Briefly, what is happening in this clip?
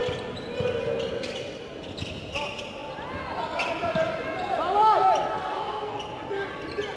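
Live court sound of a basketball game.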